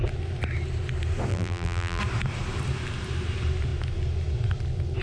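Steady low rumble of wind buffeting the microphone and road noise while riding a bike, with a faint steady hum and scattered sharp clicks and knocks throughout.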